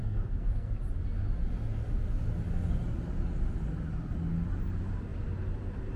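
Steady low rumble of street traffic, with a faint engine hum rising briefly in the middle.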